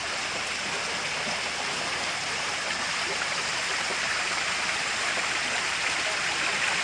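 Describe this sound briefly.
Small rock-garden waterfall.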